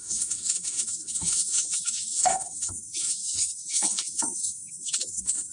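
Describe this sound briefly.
Butter melting and sizzling in a nonstick saucepan as a spatula stirs it, the spatula knocking against the pan several times.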